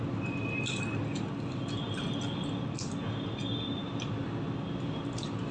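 Close-miked eating sounds: wet squishes, smacks and small mouth clicks from chewing, and near the end fingers squelching a boiled egg in curry gravy, over a steady low hum.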